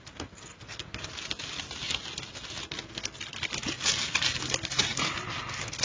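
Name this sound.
plastic film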